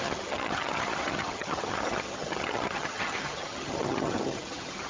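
Storm at sea heard from a lifeboat's open deck: gale-force wind and breaking waves with spray, a rushing noise that swells and falls in irregular surges. A single sharp click sounds about one and a half seconds in.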